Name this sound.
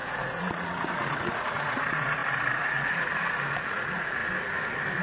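toy train motor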